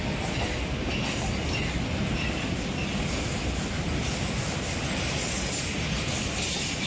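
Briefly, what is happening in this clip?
Freight train of tank-container wagons rolling past close by, a steady loud noise of wheels running on the rails and wagons rattling.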